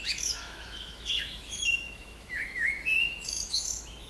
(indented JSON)
{
  "title": "Chemin des cris, Chindrieux, France - Merle",
  "date": "2021-03-25 16:30:00",
  "description": "Un beau chant de merle local.",
  "latitude": "45.82",
  "longitude": "5.84",
  "altitude": "239",
  "timezone": "Europe/Paris"
}